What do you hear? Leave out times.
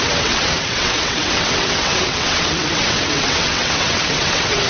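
FM radio receiver tuned to a weak long-distance signal from TRT1 Izmir, arriving by troposcatter: steady static hiss with faint Turkish speech coming and going through the noise.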